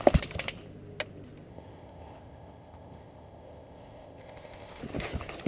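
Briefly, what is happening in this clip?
Close, irregular sharp clicks and rustling from an airsoft player's rifle and gear.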